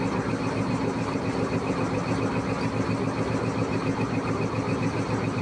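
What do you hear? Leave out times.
Diesel-electric locomotive's engine idling, heard close beside its hood, a loud, steady, even throb.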